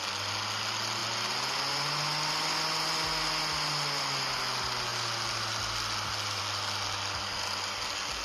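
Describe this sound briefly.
Angle grinder motor running with no load while its speed is varied by an AC speed regulator.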